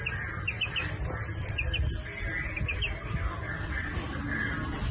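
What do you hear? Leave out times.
Gamefowl chicks peeping: short, high, falling chirps in quick runs, over a steady low rumble with a couple of soft knocks.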